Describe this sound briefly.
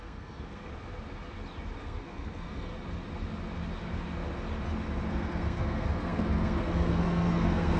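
PESA Link diesel multiple unit (SA139) arriving and drawing alongside the platform. Its rumble and engine note grow steadily louder as it comes in.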